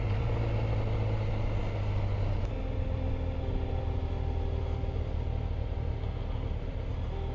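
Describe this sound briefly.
Motorcycle engine running while riding, heard from on the bike.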